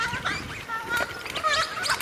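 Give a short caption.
Birds chirping and calling in bushland over the rattle and crunch of a bicycle rolling on a gravel trail.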